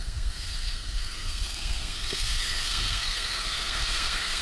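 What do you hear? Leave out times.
Food sizzling as it fries in oil in a metal pot on a camp grill-stove.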